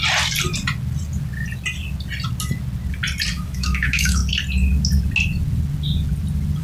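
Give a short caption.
Water splashing and dripping as a hand rubs and swishes small bitter berries in a steel plate of water to wash them: irregular small splashes and drips over a low steady hum.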